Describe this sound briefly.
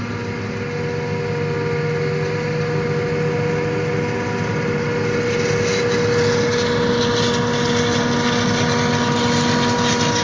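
Versatile RSM 1403 self-propelled forage harvester chopping maize, its engine running steadily under load together with the chopper and blower, mixed with the John Deere 6520 tractor pulling the trailer alongside.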